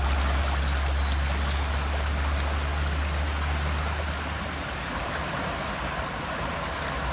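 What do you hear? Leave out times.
River water running fast over a shallow, rippled bed.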